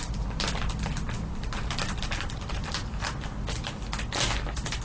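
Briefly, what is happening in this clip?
Thin clear plastic bag crinkling and crackling in irregular bursts as it is handled and its tie picked open.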